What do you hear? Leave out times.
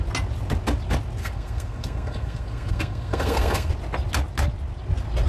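Hammer knocking on car body sheet metal: scattered single sharp knocks.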